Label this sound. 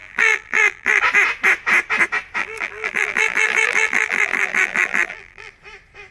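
duck call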